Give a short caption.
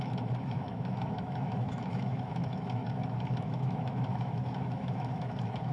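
Steady rumble of wind and road vibration on a bicycle-mounted camera while riding.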